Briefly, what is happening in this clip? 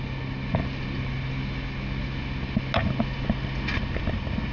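A steady low hum, with a few scattered sharp clicks and knocks.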